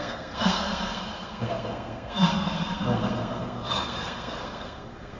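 Two men moaning and breathing hard during sex: long voiced moans with breathy gasps, one voice higher and one lower, taking turns, dying away near the end.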